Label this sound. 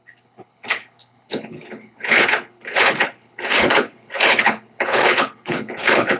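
ratchet wrench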